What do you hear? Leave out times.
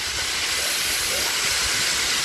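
Steam locomotive letting off steam.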